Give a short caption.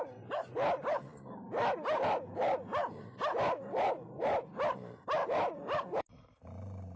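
Dogs: first quick, breathy panting.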